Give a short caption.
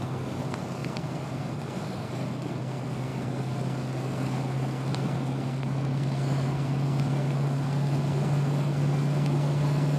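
Car engine droning under way, heard from inside the car, with a steady hiss of tyres on the wet road and rain.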